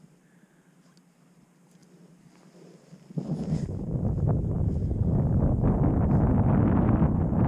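Wind buffeting the microphone: quiet at first, then about three and a half seconds in a loud, rough rumble sets in suddenly and keeps going.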